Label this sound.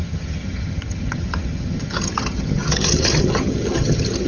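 aluminium foil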